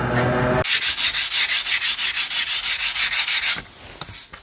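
A gas torch burning steadily with an even hiss as it heats a steel branding stamp. After about a second and a half it gives way to a wooden cutting board being sanded by hand with a sanding sponge: quick back-and-forth scraping strokes, about five a second, which pause briefly near the end and then resume. The sanding knocks down grain raised by a damp wipe.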